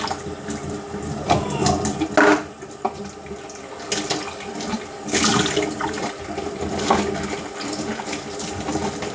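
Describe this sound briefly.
Running water at a kitchen sink while dishes are washed by hand.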